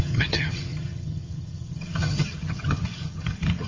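An acoustic guitar's strings ringing softly after a strum and fading out over about two seconds, followed by a few faint clicks of the guitar being handled.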